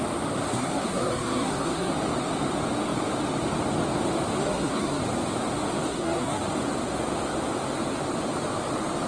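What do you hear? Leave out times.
Steady rushing of ocean surf breaking on the beach, with no single wave standing out.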